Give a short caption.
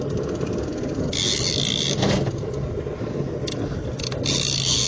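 Yamaha V6 outboard running with a steady hum while a gold Penn International II big-game trolling reel is cranked against a heavy fish.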